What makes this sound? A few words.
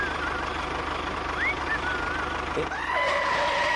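tractor engine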